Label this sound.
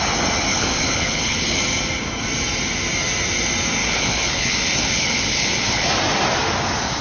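factory machinery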